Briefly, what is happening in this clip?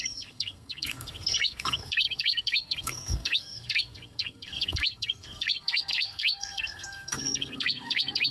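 Bar-winged prinia (ciblek) singing in runs of rapid, high, sharp chirping notes, the runs following one another with short gaps.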